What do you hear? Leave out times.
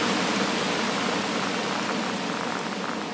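Steady rain, fading out slowly.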